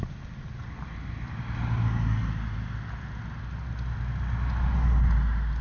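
Mountain bike rolling down a paved road: a steady low rumble of tyres and wind, with a car going by that swells twice, loudest near the end. A single sharp knock right at the start as the bike drops off the cobbles.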